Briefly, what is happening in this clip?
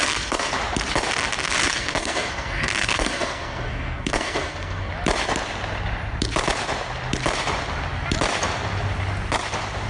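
A consumer fireworks cake firing.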